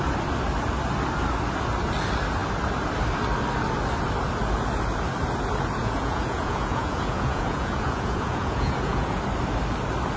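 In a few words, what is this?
traffic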